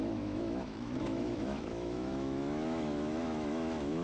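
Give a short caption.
Beta Xtrainer two-stroke enduro motorcycle engine running under load, its pitch rising and falling constantly with the throttle.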